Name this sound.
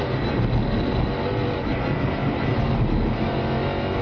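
race car engine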